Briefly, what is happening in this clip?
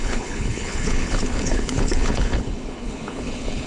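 Mountain bike riding on a dirt singletrack trail.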